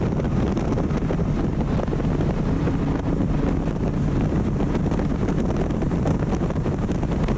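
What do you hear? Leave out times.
A 2012 Porsche Cayman R's flat-six engine running hard at high revs at track speed, heard from inside the cabin, with steady wind and road noise over it.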